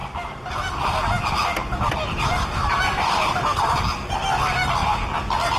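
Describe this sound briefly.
A dense chorus of many birds honking and calling over one another without a break.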